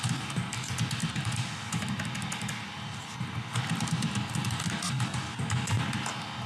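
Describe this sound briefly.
Typing on a computer keyboard, faint: runs of quick key clicks with brief pauses between them.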